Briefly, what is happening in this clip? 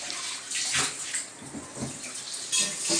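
Steady running water with light splashing.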